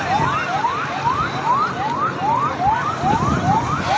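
Emergency-vehicle siren wailing in quick rising sweeps, about three a second, over a background of crowd noise.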